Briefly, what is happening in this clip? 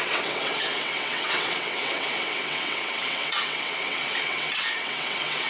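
Two metal spatulas chopping and scraping rolled ice cream on a stainless steel cold plate: quick irregular clacks of the blades striking the steel, with scraping strokes between them.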